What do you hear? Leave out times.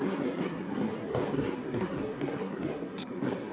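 Aerial fireworks going off.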